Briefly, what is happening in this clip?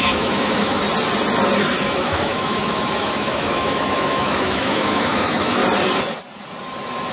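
Cordless stick vacuum running over a shag rug.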